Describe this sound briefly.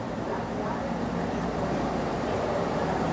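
Diesel multiple unit running along a station platform.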